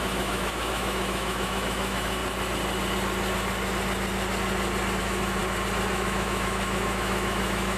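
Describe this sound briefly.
Band sawmill running steadily as a teak plank is fed through its blade, a constant machine hum with a steady low tone and no change in pitch or level.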